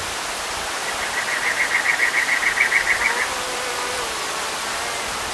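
A small animal's rapid chirping trill: about fifteen evenly spaced chirps, roughly six a second, lasting a little over two seconds, over a steady background hiss.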